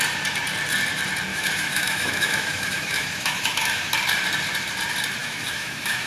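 Small line-following robot's gear motors running with a steady whine, broken by scattered irregular clicks.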